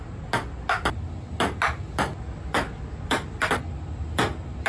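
Table tennis ball clicking off the paddle and bouncing on the table, about fourteen sharp ticks at an uneven pace, some in quick pairs.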